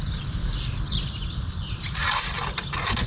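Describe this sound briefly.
Engine oil dipstick sliding in its tube as it is drawn out to check the level.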